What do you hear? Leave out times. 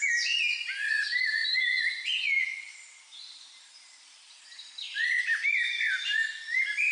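Songbirds singing.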